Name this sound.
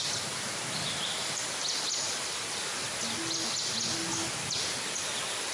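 chirping animal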